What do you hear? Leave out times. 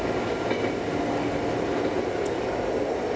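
Ex-Eidan 3000-series electric train running along single track, heard from the front cab: steady running noise of wheels and motors.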